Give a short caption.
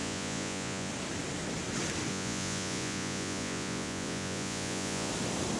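Ocean surf breaking.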